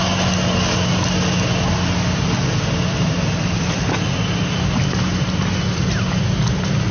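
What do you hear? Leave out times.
A motor vehicle going past.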